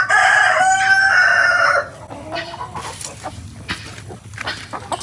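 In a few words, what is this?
chicken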